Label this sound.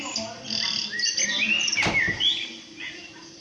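birds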